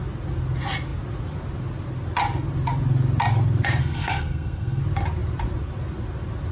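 Parts of a self-assembly shoe cabinet clicking and knocking together as it is put together: about eight short, sharp clicks, the loudest bunched around the middle, over a faint low hum.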